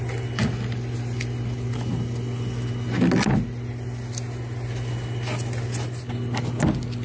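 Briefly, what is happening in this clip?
About seven separate knocks and clunks of electric radiator fans and a radiator being handled on a table, over a steady low hum.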